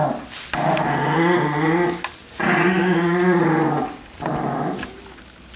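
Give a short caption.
Small dogs, chihuahuas, growling in several drawn-out, wavering stretches.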